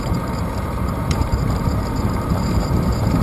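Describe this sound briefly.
Steady low rumble of wind and tyre-on-road noise from a moving bicycle, picked up by a camera on its handlebars, with a few faint ticks from bumps.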